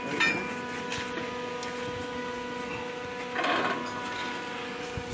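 Steady machine hum with a sharp metallic clink of a fitting tool on steel pipework about half a second in, and a brief scrape a little past the middle.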